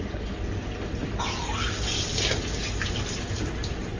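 Hand sprayer on a dog-wash hose spraying water, a hiss of spray that starts about one and a half seconds in and runs until near the end, over a steady low hum.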